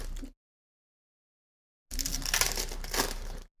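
Foil trading-card pack wrappers crinkling and tearing as packs are ripped open by hand. It comes in two short stretches, at the start and again from about two seconds in, with dead silence between.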